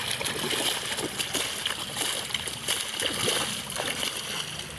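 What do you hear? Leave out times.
Irrigation water running along a shallow earth channel, with splashes and scrapes from a spade digging mud out of the water to block and divert the flow.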